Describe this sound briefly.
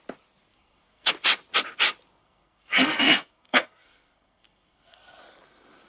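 A few sharp clicks.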